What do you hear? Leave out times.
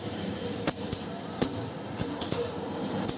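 Round-nut tapping machine for M6 nuts running, with a steady machine hum under frequent, irregular metallic clacks and knocks.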